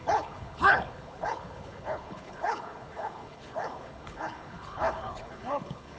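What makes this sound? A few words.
dog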